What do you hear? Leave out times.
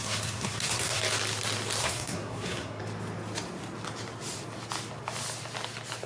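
Clear plastic sleeve crinkling and paper scraps rustling as a bundle of scrapbooking papers is pulled out of the bag and handled.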